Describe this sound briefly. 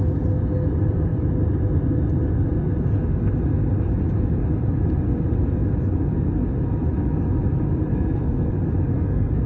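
Cabin noise in an Airbus A321 on approach: a steady rumble of engines and rushing air.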